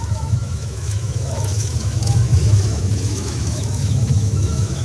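Low steady hum with a faint hiss from an open microphone, with no distinct event.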